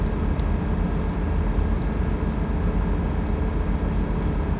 water drips from a hydrant, positioning of a steel girder by using an excavator, some welding
the city, the country & me: november 1, 2013